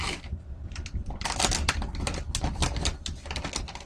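Metallised anti-static bag crinkling as hands open it and rummage inside, in quick irregular crackles that are thickest about one and a half seconds in.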